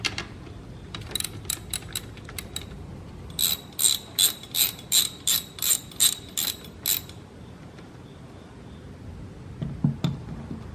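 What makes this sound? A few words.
ratchet wrench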